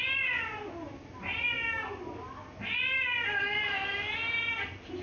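Cat meows played back through the computer's speakers: three meows, the third long and wavering, and a fourth beginning near the end. The sleeping kitten is not the one calling; the recording is used to wake and puzzle it.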